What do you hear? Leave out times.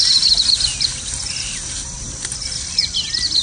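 Tropical outdoor ambience.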